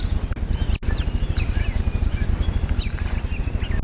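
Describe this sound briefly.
Many songbirds singing outdoors.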